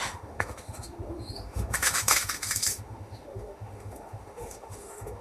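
Chopsticks handling crisp roasted seaweed sheets and rice in a plastic tub, with light clicks and a short, loud crisp rustle about two seconds in.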